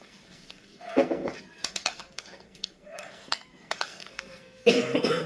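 Metal spoon clinking a few times against a ceramic bowl during eating, with two short vocal sounds, about a second in and near the end; the second is the loudest sound.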